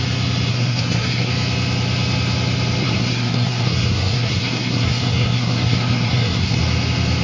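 Flatbed tow truck's diesel engine idling steadily, a low even hum that does not change.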